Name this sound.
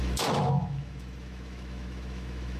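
gunshot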